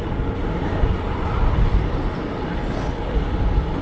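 Steady rush of wind and road noise from riding a road bicycle at speed, heard on the rider's own camera microphone.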